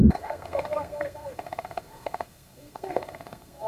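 Short bursts of airsoft rifle fire in the distance, a rapid ticking of about twenty shots a second, with faint shouting voices. A brief loud low thump of handling noise on the microphone at the very start.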